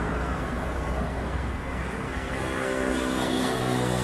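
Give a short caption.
Road traffic.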